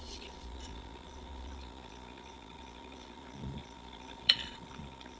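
A man chewing a mouthful of food, with a metal spoon clicking once against a ceramic bowl about four seconds in, over the steady hum of an electric fan.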